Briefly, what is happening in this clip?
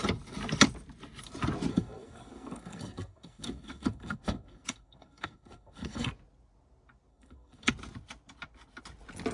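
Irregular clicks, knocks and metallic rattling as the gear shifter of a 2013 Nissan Pathfinder is worked into park.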